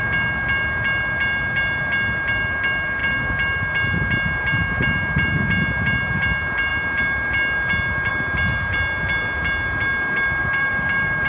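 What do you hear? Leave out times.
Railroad crossing warning bell ringing steadily over road-traffic rumble.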